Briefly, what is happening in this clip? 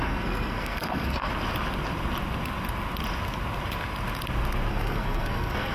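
Outdoor depot ambience in falling snow: a steady low rumble and hiss with a faint steady hum, and scattered light clicks and taps.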